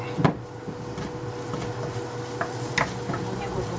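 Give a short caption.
Cooking sounds: frequent clinks, taps and scrapes of utensils against jars and pans over a steady hum.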